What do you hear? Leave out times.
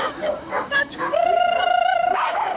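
Kelpie barking and yipping with excitement during an agility run.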